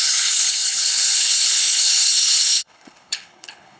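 Air hissing steadily out of a radiator's bleed valve as the radiator refills with water, venting the trapped air. The hiss cuts off suddenly a little under three seconds in, followed by a couple of light clicks.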